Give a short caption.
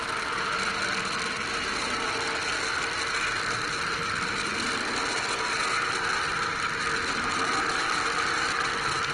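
H0m model train running on its track, heard from a camera riding on one of its wagons: a steady mechanical whirr and rattle of wheels and gearing with a few clicks.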